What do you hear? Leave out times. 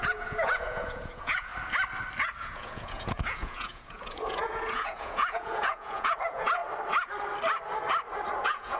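Several dogs barking and yipping over one another in a constant run of sharp barks.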